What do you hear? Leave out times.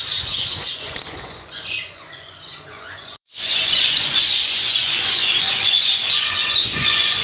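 Budgerigars chattering and squawking.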